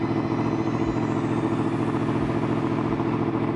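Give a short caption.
Yamaha YZF-R1 crossplane inline-four idling steadily through a Toce T-Slash aftermarket exhaust.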